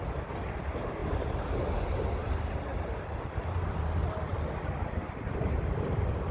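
Steady highway traffic noise: a continuous low rumble with a wash of tyre and engine noise over it.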